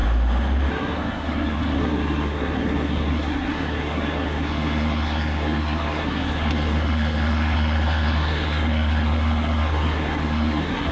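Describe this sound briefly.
Class 185 diesel multiple unit's Cummins QSK19 diesel engines idling with a steady low hum.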